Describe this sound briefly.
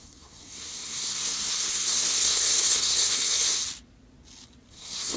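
Open-frame DC motor of an HO scale Bowser 2-8-0 steam locomotive chassis, run on test leads and whirring as it drives the worm gear and driving wheels.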